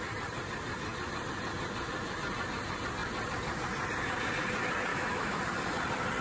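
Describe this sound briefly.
Yongwon SP300 Super Cone crusher (medium type) running at 1050 rpm while crushing gravel fed in through its chute: a loud, steady mechanical din.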